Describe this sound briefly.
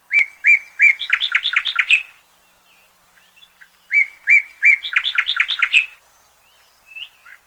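A bird singing.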